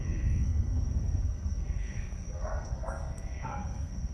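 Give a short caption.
Outdoor garden ambience.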